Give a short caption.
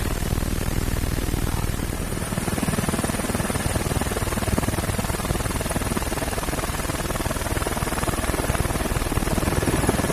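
Helicopter running steadily, heard from aboard, a dense rushing noise with a faint high whine.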